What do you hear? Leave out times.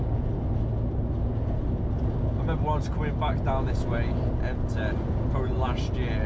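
Steady low drone of a lorry's engine and tyre and road noise heard inside the cab at motorway speed.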